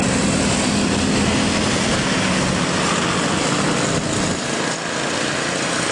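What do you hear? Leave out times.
Road traffic passing.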